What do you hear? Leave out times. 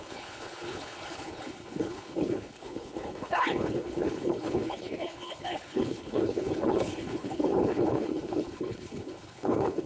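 Water sloshing and splashing as a water buffalo and a man swim through a canal, with wind buffeting the microphone and a few brief calls.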